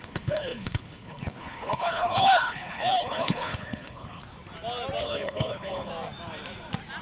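A volleyball being played in a rally: sharp slaps as hands and forearms strike the ball, several times, with voices calling out across the sand in between.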